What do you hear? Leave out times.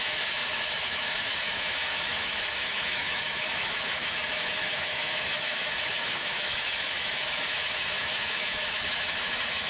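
Sawmill band saw running steadily while a log is pushed through the blade, giving an even, unbroken cutting noise.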